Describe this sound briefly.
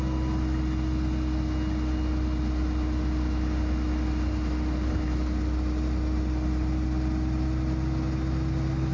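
City bus heard from inside the passenger cabin, engine and drivetrain running steadily while cruising at road speed.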